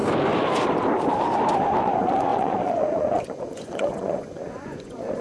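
A loud steady rushing noise that drops away about three seconds in. Then quieter water splashing as a hooked fish thrashes in an ice-fishing hole.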